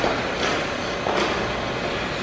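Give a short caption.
Figure skate blades scraping and carving on rink ice during a single flip jump attempt.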